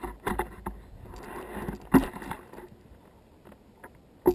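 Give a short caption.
Mountain bike riding fast down a gravel trail: tyres crunching over the surface and the bike rattling and knocking over bumps, in two spells.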